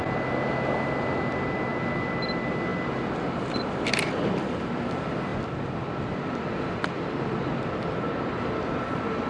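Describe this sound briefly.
Downtown street traffic running steadily.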